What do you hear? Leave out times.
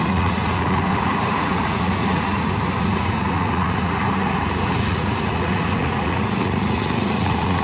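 Turbine helicopter running on the ground with its rotors turning.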